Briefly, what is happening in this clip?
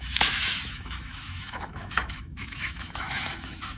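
Pages of a paperback picture book being turned by hand.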